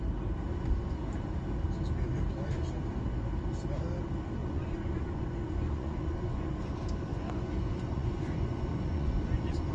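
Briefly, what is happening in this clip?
Cabin noise of a Boeing 737-800 taxiing: a steady low rumble from the airframe and the idling CFM56 jet engines, with faint steady whining tones above it and a few small clicks.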